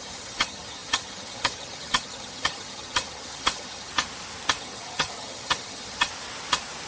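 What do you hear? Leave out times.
Agricultural rain gun (large impact sprinkler) running.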